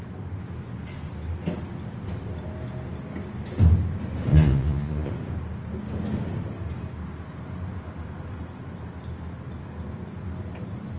Gillette Building, Reading, Reading, Reading, UK - Loading rubble and bits of old building into a lorry
This recording was made sitting a small distance from the closed-off site wherein the old pink Gillette factory building is currently being demolished. You can hear the busy traffic on the Basingstoke Road, the dry leaves scuttling over the tarmac, and the huge lorry and machinery within the building site moving around. The big bangs are the sounds of large pieces of the building going into the truck to be taken for recycling or landfill. The lorry reverses towards the end of the recording. The levels are very low because the sounds of destruction were super loud. Every time bits of wall were dropped into the skip, the ground shook.
10 June 2015